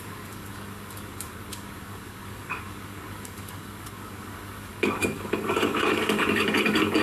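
Small metal screws and T-nuts clinking and scraping against aluminium mounting brackets as they are fitted by hand. A few faint ticks, then a couple of seconds of dense clattering and scraping from about four and a half seconds in.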